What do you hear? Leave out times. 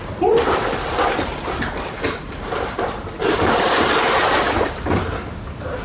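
Wrapping and tissue paper rustling and tearing in several bursts as a dog pulls at a present, with a few short pitched sounds in between.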